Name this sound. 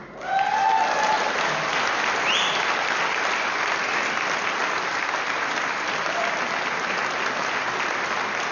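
audience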